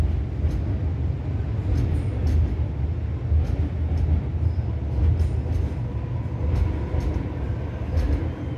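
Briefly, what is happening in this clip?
MTR Tsuen Wan line M-Train standing at a station platform: a steady, heavy low rumble.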